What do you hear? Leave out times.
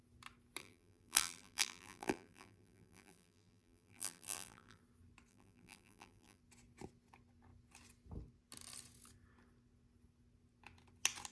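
Small plastic LEGO pieces clicking and clattering as they are sorted from a loose pile on a table and pressed onto a LEGO baseplate: scattered sharp clicks at irregular intervals.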